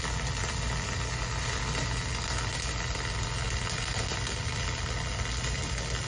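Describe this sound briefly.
Flux-core wire welding arc burning steadily, a continuous crackling sizzle with frequent sharp pops, run with a deliberately short wire stick-out.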